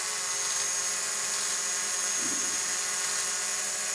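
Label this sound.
insect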